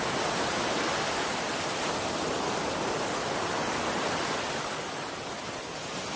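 Steady rushing noise with no distinct tones or clicks, easing off slightly near the end.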